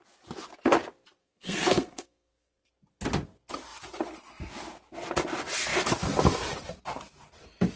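Cardboard shipping box being handled and its flaps pulled open: irregular scraping and rustling of cardboard and paper, which stops for about a second around two seconds in.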